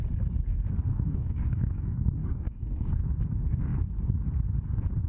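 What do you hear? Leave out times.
Strong wind buffeting a deck-mounted microphone over the rush of water past an OK Dinghy's hull, with irregular slaps as the hull hits choppy waves.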